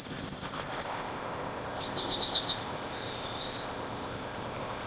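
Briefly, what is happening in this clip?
Chipping sparrow singing.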